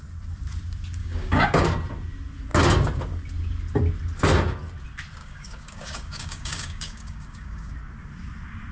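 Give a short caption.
Metal clunks and clatter as a heavy aluminium torque plate is worked up off the head studs of an aluminium LS engine block and the head gasket is lifted off, coming in several bursts of knocks with short pauses between.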